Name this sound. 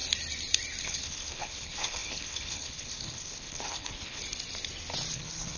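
forest ambience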